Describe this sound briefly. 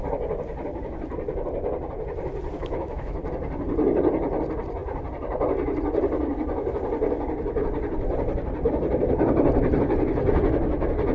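Steam locomotive working hard as it hauls a train, its exhaust chuffing in a rapid beat, growing steadily louder as it approaches.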